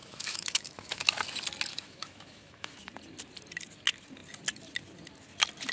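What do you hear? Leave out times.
Dry chunks of Fuller's earth (multani mitti) clinking, crackling and crumbling as hands pick through the pile and break pieces apart: a scatter of sharp crisp clicks.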